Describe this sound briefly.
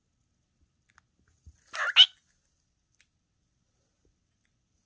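A cockatiel's beak tapping against the phone in sharp clicks.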